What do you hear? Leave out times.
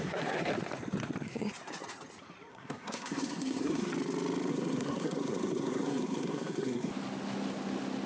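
Outboard motor of a small open boat running steadily.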